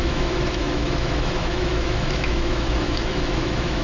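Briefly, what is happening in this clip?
Steady low hum and hiss of background noise, with a few faint, widely spaced computer mouse clicks as faces are selected and deleted.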